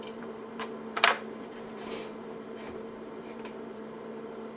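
A few computer keyboard key clicks, the loudest about a second in, as Ctrl-Alt-Del is pressed to restart the IBM PS/2 Model 85, over a steady electrical hum.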